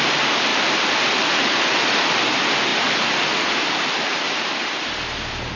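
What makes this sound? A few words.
stream, jeep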